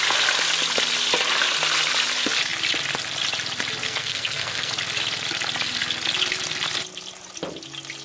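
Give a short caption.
Whole fish dropped into hot oil in a wok.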